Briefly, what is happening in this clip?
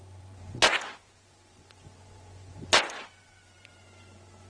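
Glock pistol fired in slow single shots.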